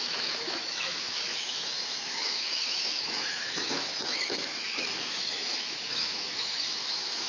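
Radio-controlled short-course trucks racing on a dirt track: a steady high hiss of their motors and tyres, with a few short knocks about three and a half seconds in as trucks land and tumble.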